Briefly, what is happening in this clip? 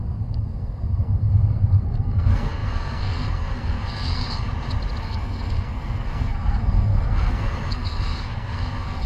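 Strong wind and airflow buffeting the microphone of a camera on a paraglider in flight.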